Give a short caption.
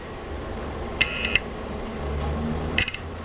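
Hands working wires onto an opened computer hard drive: scattered sharp clicks and snaps.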